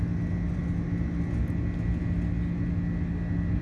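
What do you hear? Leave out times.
Airbus A330-300 cabin noise during the climb after takeoff: the jet engines run at climb power, a loud steady rush with low humming tones.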